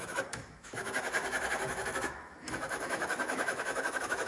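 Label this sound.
pencil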